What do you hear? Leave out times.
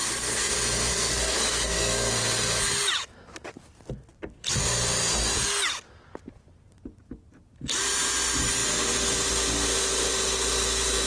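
Cordless drill spinning a countersink bit into Skate-lite over plywood: three runs, a long one, a short one and another long one, each winding down in pitch as the trigger is released. The bit has no carbide tips, so it cuts slowly and is already smoking and burning.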